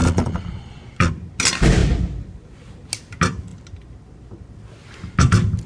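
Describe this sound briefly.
Hand tools and a copper ground wire clinking, clicking and knocking against galvanized steel electrical boxes and EMT conduit fittings as the ground wire is wrapped around the box's ground screw and tightened down. The sounds come irregularly.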